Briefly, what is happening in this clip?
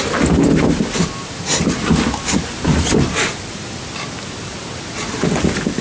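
A West Highland White Terrier scrambling and pouncing on a bed cover, its paws scratching and thumping on the fabric in irregular bursts.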